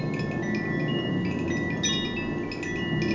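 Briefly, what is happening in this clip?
Metal chimes struck and left to ring.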